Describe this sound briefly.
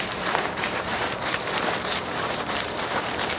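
Rustling of cloth and plastic-like sheeting as towels, washcloths and a large sheet are unfolded and handled, with scattered small knocks and steps.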